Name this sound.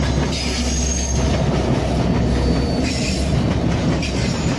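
freight train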